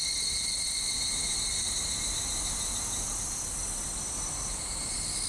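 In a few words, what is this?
cicada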